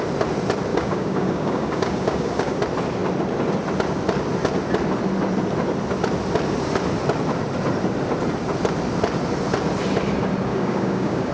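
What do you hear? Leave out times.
New York City Subway 1 train of R62A cars passing on elevated steel track, wheels clattering over the rail joints in a dense run of clicks.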